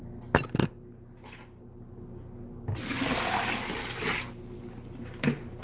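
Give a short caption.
Pot of blanching water and green beans poured out into a plastic strainer in a sink.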